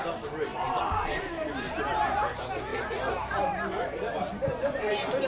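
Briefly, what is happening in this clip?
Several spectators talking over one another, a continuous babble of voices close to the microphone.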